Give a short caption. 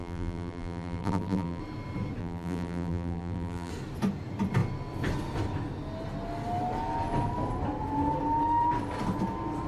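Toyohashi Railroad T1000 tram pulling away and running along street track. Its traction motor whine rises in pitch as it gathers speed, over a steady running noise that grows louder, and the wheels click sharply many times over the rails.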